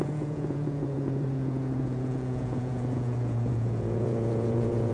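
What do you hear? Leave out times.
Suzuki GSF 600 Bandit's inline-four engine through a Leo Vince SBK aftermarket exhaust, heard from on the bike.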